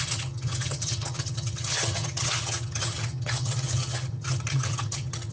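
Foil wrapper of a Panini Zenith football card pack crinkling and rustling in the hands as it is opened and the cards are pulled out, in many short irregular crackles over a steady low hum.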